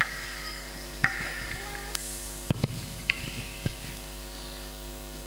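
Steady mains hum from a public-address system, with a few scattered clicks and knocks.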